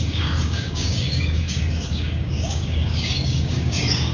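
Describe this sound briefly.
Small birds chirping now and then in short calls, over a low steady rumble.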